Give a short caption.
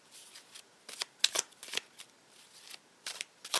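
A deck of Smith-Waite tarot cards being shuffled by hand.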